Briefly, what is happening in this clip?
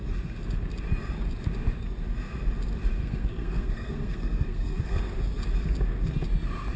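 Mountain bike rolling over rough asphalt: a steady low rumble from the tyres, with wind noise on the microphone and small knocks and rattles from the bike.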